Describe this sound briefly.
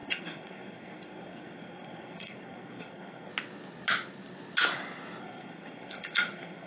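Boiled lobster claw shell being cracked and pulled apart by hand: a few sharp cracks and snaps.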